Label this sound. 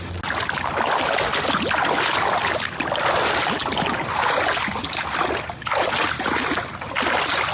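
footsteps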